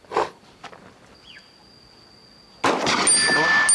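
A single pistol shot a little under three seconds in, fired at a water-filled plastic bottle target and knocking it over; loud sound carries on after the shot.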